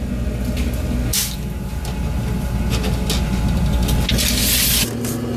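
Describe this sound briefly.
Scattered knocks and clinks of wooden boards and hand tools being handled and set down on a workbench, over a steady low hum.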